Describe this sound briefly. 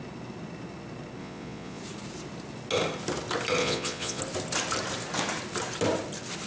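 A paintbrush being cleaned out in a brush-cleaning jar.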